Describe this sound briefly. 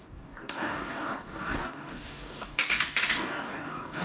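Airsoft gunfire: scattered sharp shots and short bursts, a few of them much louder, with rustling between the shots.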